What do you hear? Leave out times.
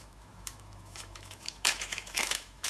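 Small clear plastic bag crinkling and crackling as it is handled and opened and a glitter pot is taken out.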